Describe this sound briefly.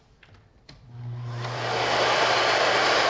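A few clicks.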